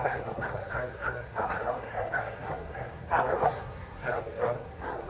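Dogs barking in a rapid run of short barks, about three a second, over a steady low hum.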